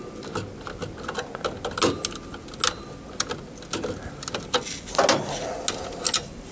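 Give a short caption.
Screwdriver clicking and scraping against the screw terminals of a variable frequency drive as its wires are loosened, in irregular small clicks and ticks.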